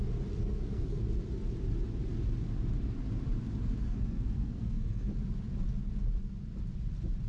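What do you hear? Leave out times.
Cabin noise of a Tesla electric car driving in heavy rain.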